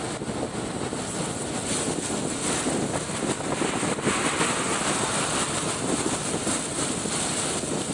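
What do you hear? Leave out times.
Steady rush of wind on the microphone mixed with road noise from a motorcycle riding at speed along an open highway.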